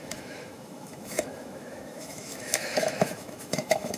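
Duct tape being pressed and folded over the rim of an empty tin can by hand: faint rustling with a few small taps, most of them in the second half.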